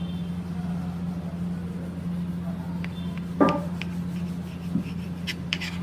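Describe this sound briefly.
A kitchen knife sawing through a loaf of soft white bread.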